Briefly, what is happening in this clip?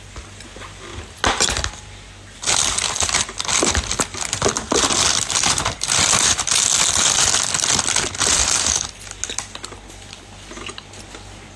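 Packaging being torn and crinkled.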